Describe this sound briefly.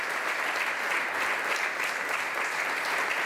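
Audience applauding: a long, steady round of clapping from a seated crowd.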